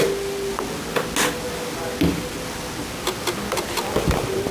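A few scattered sharp clicks and knocks, the loudest about a second in, then a quick run of ticks near the end, over a faint steady hum.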